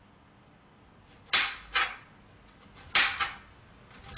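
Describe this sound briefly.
Kitchen knife slicing an onion on a cutting board.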